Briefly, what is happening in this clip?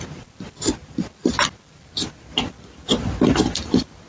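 Tweezers and paper stickers being handled on a paper journal page: an irregular run of small clicks and taps with short papery rustles and scrapes as stickers are lifted, placed and pressed down.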